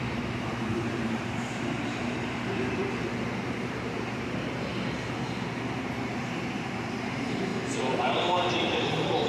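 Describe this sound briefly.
Steady roar and hum of a glass studio's gas-fired glory hole and ventilation.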